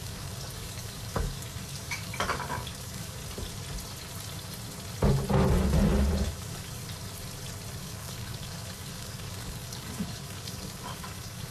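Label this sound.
frying food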